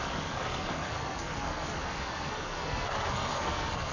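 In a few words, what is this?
rain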